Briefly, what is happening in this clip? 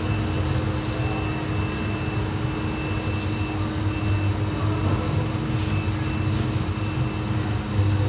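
A steady low mechanical hum with a faint steady tone over it and a few soft clicks.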